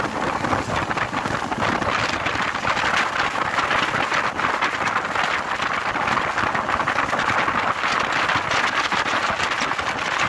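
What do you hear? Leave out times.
Wind buffeting the microphone on a motorboat under way, a loud steady rush with the boat's noise underneath.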